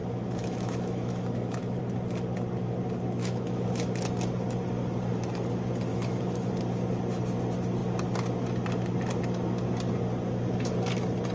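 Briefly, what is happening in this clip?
Food frying in a pan.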